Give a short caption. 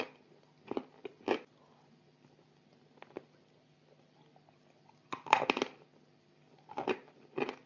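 Close-up crunching and chewing of lumps of dry gray clay: sharp, brittle bites that come in clusters of several crunches, with quieter chewing in between.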